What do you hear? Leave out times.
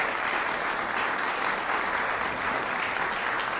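Concert audience applauding.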